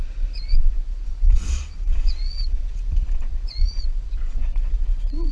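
A bird's short, high, rising chirps, about six spread over a few seconds, over a low rumble and uneven thumps of someone walking through grass with a handheld camera.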